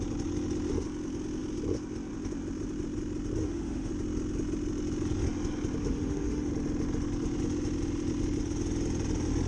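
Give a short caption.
Dirt bike engine idling.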